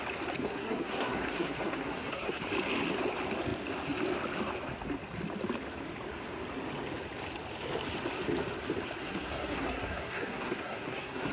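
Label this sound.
water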